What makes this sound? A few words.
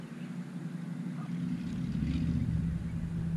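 engine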